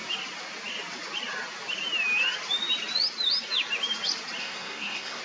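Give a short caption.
Oriental magpie-robin singing.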